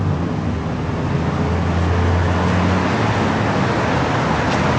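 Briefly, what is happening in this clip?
Road traffic.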